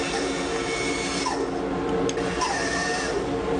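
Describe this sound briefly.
Bandsaw running with a steady hum while its blade cuts through a wooden plane blank, with a hiss of cutting.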